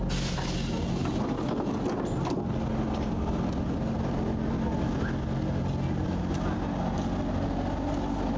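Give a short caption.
Interior of a ZIU-9B trolleybus pulling into a stop: the electric traction motor's whine falls in pitch as the bus slows, over a steady electrical hum.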